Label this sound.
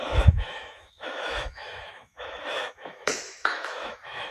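breathing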